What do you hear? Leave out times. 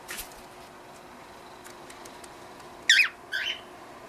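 Pet cockatiels giving a few short, sharp chirps.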